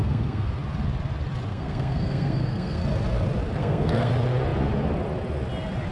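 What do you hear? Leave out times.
Street traffic heard from a moving bicycle: passing cars and motorcycles over a steady, uneven low rumble, with a few short high chirps now and then.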